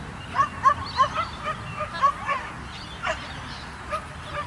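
Dog yipping and barking in short, sharp, high calls: a quick run of them about half a second in, then a few more spaced out. This is typical of an excited dog working an agility course.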